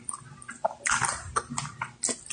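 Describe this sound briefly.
Close-miked chewing and wet mouth sounds of someone eating saucy pork curry and rice: irregular smacks and clicks throughout.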